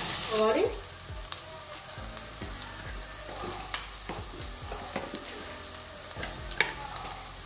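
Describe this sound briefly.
Chopped onions, green chillies and ginger-garlic paste sizzling in hot oil in a kadai, stirred with a metal spatula that scrapes the pan.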